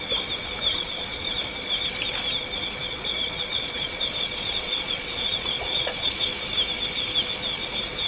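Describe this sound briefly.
A steady chorus of night insects, several high-pitched trills going on at once, one of them pulsing rapidly.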